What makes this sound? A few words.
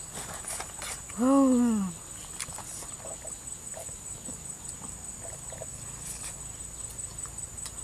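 human hum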